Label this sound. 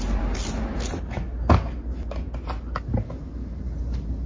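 screwdriver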